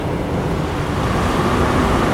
寧浦, Changbin Township - the waves and Traffic Sound
Sound of the waves, Traffic Sound, Thunder
Zoom H2n MS+XY
Changbin Township, Taitung County, Taiwan, 8 September 2014, 14:35